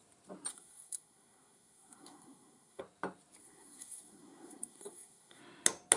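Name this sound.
hammer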